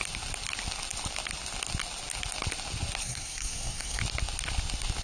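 Raindrops striking close to the microphone: irregular sharp ticks, a few each second, over a faint rain hiss, with a low rumble joining about three and a half seconds in.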